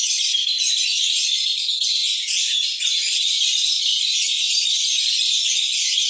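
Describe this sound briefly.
Lovebird ngekek: a long, unbroken, high-pitched chattering trill, kept up at a steady level with only very short breaks.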